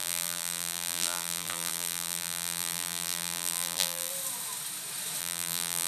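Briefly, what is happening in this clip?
Chicken feet, scallions and ginger sizzling in a wok, over a steady background hum.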